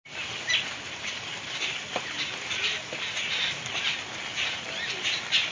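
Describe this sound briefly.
A group of sparrows chirping in many short, quick calls over the steady hiss of rain.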